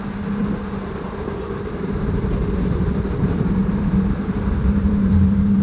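Parked coach bus idling with its door open, a steady low engine hum and rumble.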